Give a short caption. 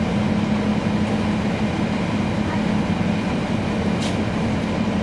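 Cummins ISL9 diesel engine of a 2012 NABI 40-SFW transit bus running with a steady low hum over road and body noise.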